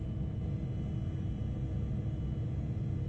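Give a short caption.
Steady loud rumble heard inside the cabin of an Embraer E175 airliner, from its two GE CF34 jet engines and the airflow.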